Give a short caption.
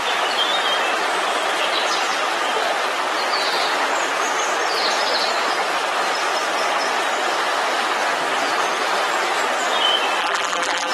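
Steady rushing of river water.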